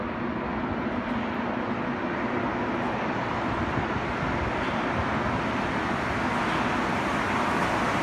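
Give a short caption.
Rubber-tyred metro train running into the station and along the platform.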